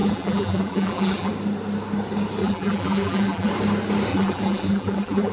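Truck-mounted borewell drilling rig running: a steady engine drone with a pulse about four times a second.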